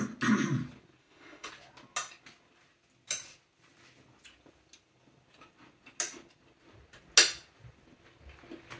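Metal spoon clinking and scraping against a plate and glass bowl of cream and strawberries: a handful of separate clinks and taps, the loudest about seven seconds in.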